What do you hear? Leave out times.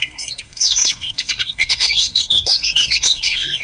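Female oriental magpie-robin calling, a female's call to males.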